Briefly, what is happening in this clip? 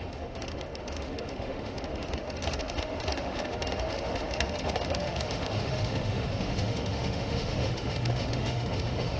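Large-scale garden model train running on its track, heard from a camera riding on one of its cars: a steady close rattle and rumble of wheels and running gear.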